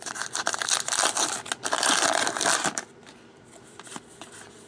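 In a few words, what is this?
card pack wrapper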